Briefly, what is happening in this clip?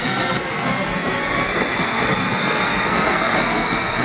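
R160B subway train with Siemens propulsion accelerating out of the station: a steady rumble of wheels on the rails, with a faint high whine from the traction motors slowly rising in pitch.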